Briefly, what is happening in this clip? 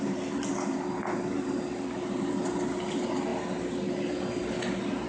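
Steady low hum of running aquarium equipment.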